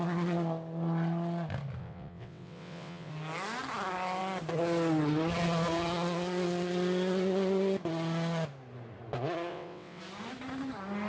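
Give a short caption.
Rally cars at full speed on a special stage, engines revving hard, the pitch climbing and dropping again and again through gear changes and braking as the cars go by one after another.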